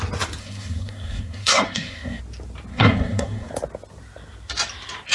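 A cardboard box pushed back onto a cupboard shelf and the cupboard doors shut. There is a knock at the start, a few clicks and knocks after it, and the loudest knock about three seconds in.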